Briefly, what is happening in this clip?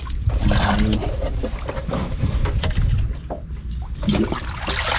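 Water sloshing and splashing around a small boat, with scattered knocks and rattles of gear being handled, over a steady low rumble.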